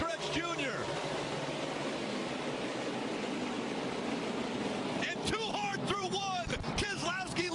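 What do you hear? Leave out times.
Broadcast sound of a NASCAR Cup Series field accelerating on a restart: many V8 stock cars at full throttle together, a dense, steady drone.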